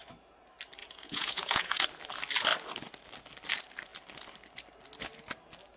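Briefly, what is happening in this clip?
A trading-card pack wrapper crinkling and tearing as the pack is ripped open.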